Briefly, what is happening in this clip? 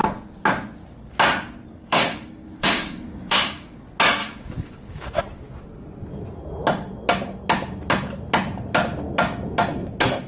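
Hand tools working on a rusty car front suspension.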